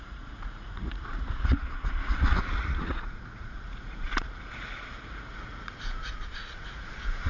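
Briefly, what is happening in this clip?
Breaking surf heard at water level: waves washing and sloshing around, swelling now and then into heavier surges. There are a few sharp knocks of water hitting the camera.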